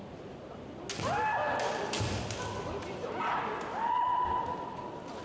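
A rapid exchange of bamboo shinai strikes and clacks begins about a second in, with the women fencers' high-pitched kiai shouts over it. A second, longer kiai is held near the end.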